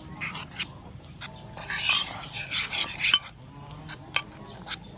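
Metal spoon stirring and mashing a wet flour-and-egg batter in an earthenware pot: wet squelching and scraping, loudest in the middle, with sharp clicks of the spoon against the pot.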